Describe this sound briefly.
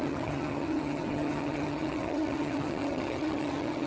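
Steady engine drone heard aboard a river ferry.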